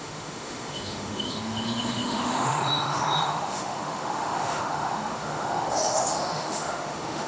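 Birds chirping: a quick run of short notes about a second in, and a brighter, higher run of falling notes around five and a half seconds in, over a soft outdoor background hiss. Faint, evenly spaced distant reversing beeps come in near the end.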